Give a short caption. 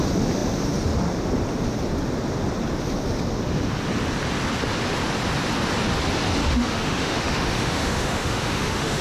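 Steady rushing roar of Watauga River whitewater rapids, heard from a small inflatable boat with wind noise on the microphone.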